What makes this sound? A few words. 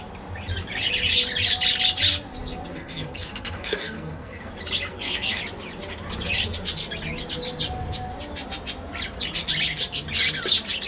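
budgerigar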